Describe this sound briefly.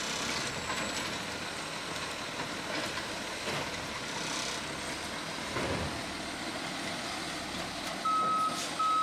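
Garbage truck running at the curb.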